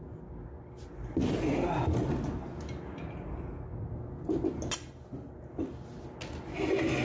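Clatter and knocks as the start relay and power lead are fitted onto a new refrigerator compressor's terminal pins. A short rushing noise starts suddenly about a second in, and more knocks come near the middle and near the end.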